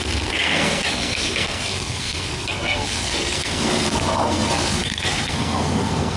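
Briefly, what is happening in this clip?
T-bone steak sizzling and crackling on the hot grate of a charcoal kettle grill over glowing briquettes.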